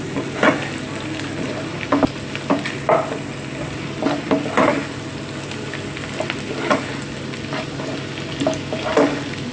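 Sliced onions sizzling in hot oil in a kadai, stirred with a wooden spatula that knocks and scrapes against the pan at irregular intervals, every second or two.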